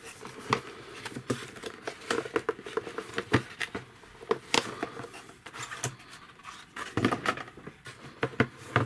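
Cardboard kit box being opened and unfolded by hand: irregular scraping, tapping and rustling of card.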